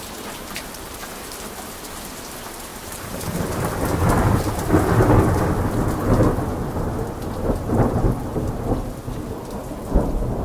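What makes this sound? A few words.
thunderstorm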